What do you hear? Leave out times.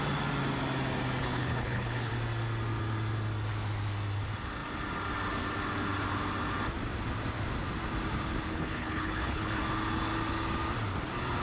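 Triumph Speed Triple 1200RS three-cylinder engine accelerating through the gears.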